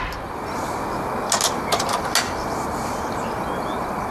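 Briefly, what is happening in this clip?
Zbroia Hortitsia .177 pre-charged pneumatic air rifles firing.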